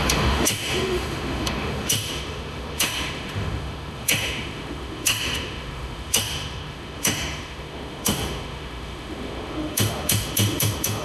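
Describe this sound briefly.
Hand ratchet with a 13 mm socket clicking while it is worked on a front brake caliper pin.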